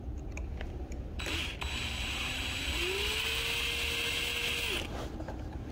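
Small electric screwdriver running as it drives a wood screw into the block. It starts about one and a half seconds in with a short blip, then runs at a lower pitch. About three seconds in the pitch rises and holds steady until the motor stops about five seconds in.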